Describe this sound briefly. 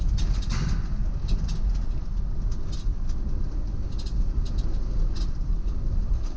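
2004 GMC Savana 3500 box van being driven: a steady low rumble of engine and road noise.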